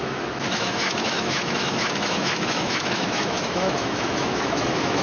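Four-colour offset printing press running: a fast, steady mechanical clatter of rapid ticks. It starts about half a second in, after a quieter hum.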